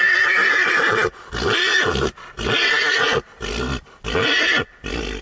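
A horse neighing: one long, loud call, followed by about five shorter calls that trail off and die away before the end.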